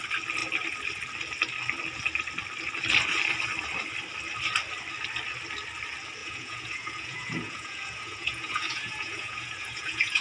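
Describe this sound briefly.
Sardine-and-pechay sauce simmering in a wok, a steady bubbling, crackling sizzle. A few sharp clicks cut through it.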